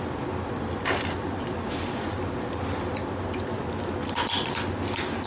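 Crab leg shells cracking and snapping in the hands: one crack about a second in, then a quick run of sharp, loud cracks near the end.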